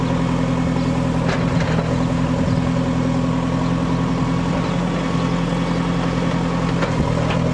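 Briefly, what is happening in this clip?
A JCB backhoe loader's diesel engine runs steadily while the backhoe digs into an earth and stone bank. A few sharp knocks come through as the bucket strikes stones.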